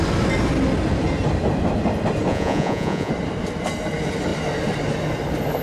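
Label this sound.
passenger train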